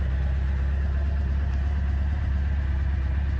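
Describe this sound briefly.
Ford Excursion's 7.3 L Power Stroke V8 turbo-diesel idling steadily, cold, moments after a cold start at about 0 °F.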